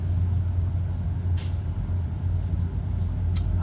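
Steady low hum with a noisy rush, like a kitchen range-hood exhaust fan running, with a short sharp sound about one and a half seconds in.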